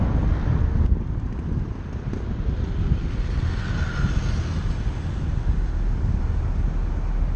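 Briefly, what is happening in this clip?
Steady rush of wind on the microphone and road noise from a moving vehicle, with city traffic going by.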